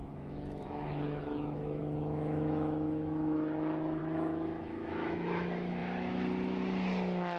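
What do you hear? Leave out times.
MXS aerobatic plane's piston engine and propeller during a display flight.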